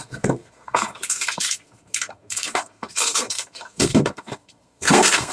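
A cardboard trading-card box being torn and pried open by hand, in irregular rips and scrapes, with a louder rustle of a foil card pack being pulled out and handled near the end.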